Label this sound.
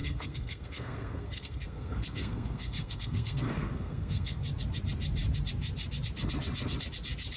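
marker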